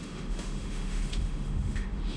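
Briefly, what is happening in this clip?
Handling noises at a table: scattered light clicks, knocks and rustles of food packaging and utensils, over a steady low hum.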